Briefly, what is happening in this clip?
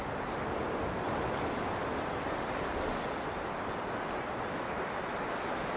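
Waves breaking on a beach: a steady, even wash of surf with no single crash standing out.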